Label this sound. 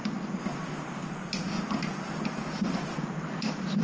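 dent puller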